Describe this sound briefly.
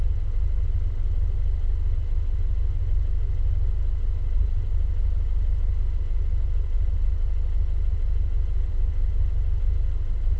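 Wind buffeting the camera's microphone: a steady, fluttering low rumble.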